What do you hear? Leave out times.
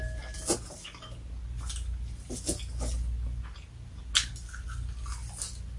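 A metal fork clinking and scraping against a ceramic bowl while salad is picked up, with soft chewing and crunching in between.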